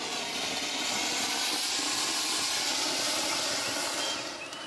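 Ground fountain firework spraying sparks: a loud, steady hiss that swells over the first second or two and dies away near the end.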